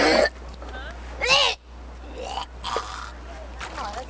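Two short, loud vocal outbursts: a harsh shout or laugh right at the start, and a higher cry that bends in pitch about one and a half seconds in. Fainter voice sounds follow, over a low steady hum.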